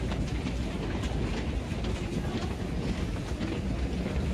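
A packed crowd riding a station escalator: scattered footsteps and shuffling clicks over a steady low rumble.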